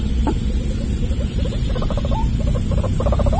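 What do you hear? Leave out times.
White-breasted waterhen calls: quick, repeated croaking 'ruak-ruak' notes, coming in runs broken by short pauses, over a steady high-pitched whine.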